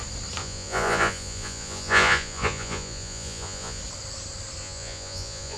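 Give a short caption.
Insects trilling steadily in a high, thin chorus.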